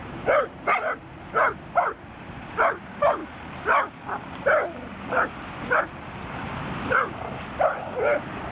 Sound effects > Animals
3 dogs playing together in the park barking loudly. Background traffic noises. A sound track from a short video shot by me with iphone 6.